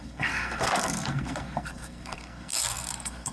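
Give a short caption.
A tape runner being pressed and drawn along cardstock in short strokes.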